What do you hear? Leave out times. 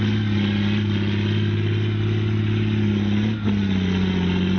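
John Deere 4240's turbocharged six-cylinder diesel running hard under heavy load while pulling a four-furrow plough, a steady deep drone whose pitch wavers slightly as the load changes.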